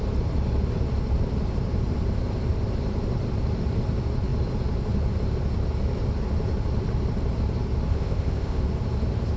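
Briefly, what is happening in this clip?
Caterpillar C13 ACERT inline-six diesel of a 2009 NABI 416.15 (40-SFW) transit bus, heard from the rear seats inside the bus as it runs along with a steady low rumble.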